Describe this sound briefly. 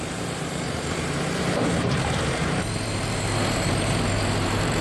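Heavy construction machinery running steadily at a demolition site, an engine hum under a wash of site noise.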